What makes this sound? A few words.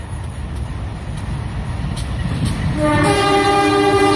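train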